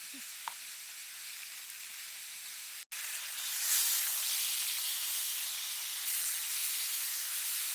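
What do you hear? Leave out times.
Pork ribs sizzling on a hot stone slab over a wood fire: a steady frying hiss.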